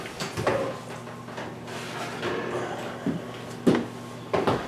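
An oven door opening and a baking sheet sliding out on the oven rack: a few knocks and scrapes, the loudest sharp knock just before the end, over a low steady hum.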